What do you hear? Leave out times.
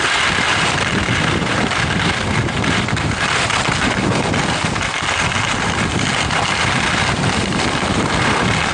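Wind rushing over the camera microphone during a downhill ski run, with the steady hiss and scrape of skis sliding on packed snow.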